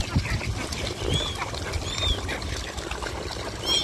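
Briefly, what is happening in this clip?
A mixed flock of waterbirds and pigeons calling with short, high, arching chirps, several times over.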